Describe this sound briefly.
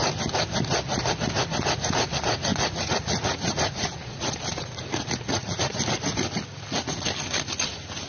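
Hand pruning saw with a curved, coarse-toothed blade cutting through the root of a serut tree in the soil, in quick, even back-and-forth strokes.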